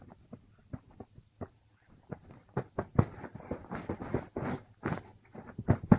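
A duvet being moved and rustled by a hand, with irregular soft thumps and fabric rubbing that grow busier and louder from about two seconds in.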